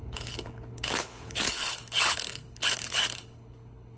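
Milwaukee Fuel brushless cordless impact wrench running in about five short bursts on a fastener on an LS engine block, then stopping.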